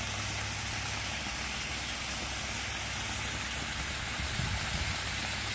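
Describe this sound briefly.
Water pouring in a steady sheet from a backyard waterfall spillway and splashing into a shallow stone-edged basin, a constant rushing hiss with a low rumble underneath.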